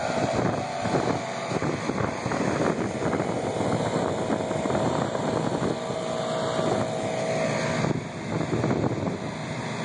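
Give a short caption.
Gas backpack leaf blowers and small turf-machine engines running together: a steady engine drone.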